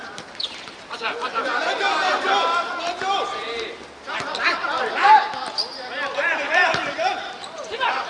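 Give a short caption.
Football players shouting to each other across a hard-surface pitch, with a few sharp thuds of the ball being kicked or bouncing on the court.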